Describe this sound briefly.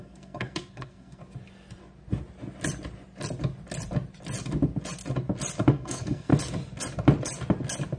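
Ratchet wrench clicking in a long run of quick strokes as it backs a hex bolt out of a circulator pump's housing.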